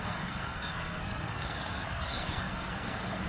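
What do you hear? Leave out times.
Cessna Citation 525 business jet taxiing at low power, its twin Williams FJ44 turbofans giving a steady hiss and low rumble with a faint thin high whine.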